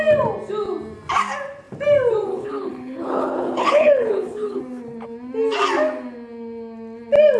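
Wordless voices: a steady low hum held under repeated falling, wailing glides, like howls or whimpers. Sharp breathy hisses cut in about every two seconds.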